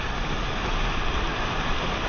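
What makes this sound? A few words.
rushing water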